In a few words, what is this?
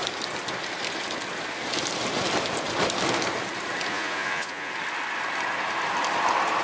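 rain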